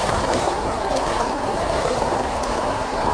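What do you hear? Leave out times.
Steady rushing of a river running high after rain, with a few faint clicks.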